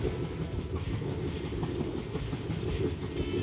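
Passenger train coach running along the track, heard at an open coach doorway: a steady low rumble with the clatter of the wheels on the rails.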